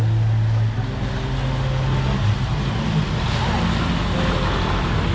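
A steady low engine hum close by, over busy street noise and people talking; the hum changes pitch about a second in.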